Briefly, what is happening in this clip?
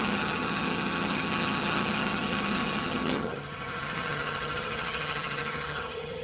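A 38 mm insert face mill on a Tormach PCNC 1100 CNC mill cutting across 304L stainless steel.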